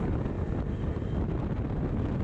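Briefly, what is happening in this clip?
KTM 390 Adventure's single-cylinder engine heard from the rider's seat, its note rising several times as the bike accelerates up through the gears. In the later part the engine settles and wind rush dominates.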